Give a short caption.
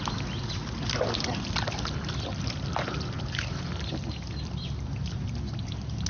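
Water pouring and splashing.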